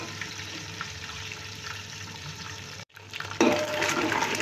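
Eggs frying in a pool of hot oil in a large metal pot, sizzling steadily while a metal ladle stirs and breaks them up. The sound cuts out for a moment about three seconds in, then comes back louder.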